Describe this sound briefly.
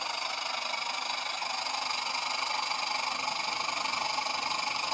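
Jensen 20G toy steam engine running steadily on live steam, a continuous even mechanical running noise.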